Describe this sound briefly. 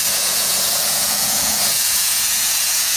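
Abrasive sandblasting nozzle driven by compressed air, blasting the steel boom of a backhoe loader: a loud, steady hiss.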